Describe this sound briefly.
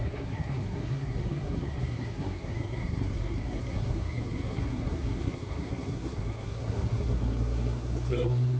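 Nissan RB20E inline-six making a full-throttle pull on a chassis dyno.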